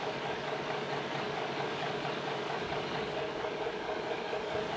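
Cummins 855 Big Cam 14-litre six-cylinder diesel engine idling steadily while its fuel is switched from vegetable oil back to diesel.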